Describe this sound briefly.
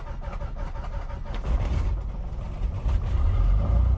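Cessna 182T's fuel-injected six-cylinder Lycoming IO-540 engine starting, heard from inside the cabin.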